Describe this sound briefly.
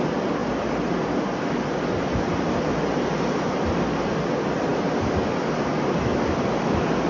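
Ocean surf breaking on a beach, a continuous wash of waves that swells and eases gently.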